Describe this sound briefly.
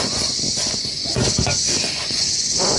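Insects chirring steadily in the background.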